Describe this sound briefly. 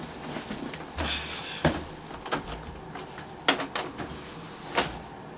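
Typing on a laptop keyboard: irregular key clicks.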